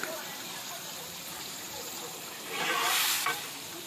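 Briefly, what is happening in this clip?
Mutton and chilli masala being stirred in a large metal pot with a long-handled ladle.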